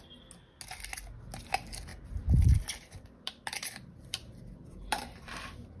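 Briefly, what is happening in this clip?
Thin plastic slime cup and its snap-on lid being pried apart and squeezed, giving irregular clicks and crackles, with sticky slime tearing and squelching as it is pressed out into a metal pot. A few duller thumps stand out among the clicks.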